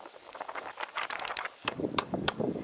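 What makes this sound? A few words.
ratchet wrench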